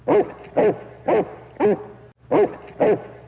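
A dog barking seven times, in a run of four and then a run of three, about half a second apart, over a faint low hum.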